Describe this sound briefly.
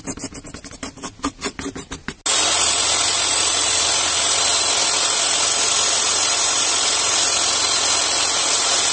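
Quick pencil strokes scratching on wood.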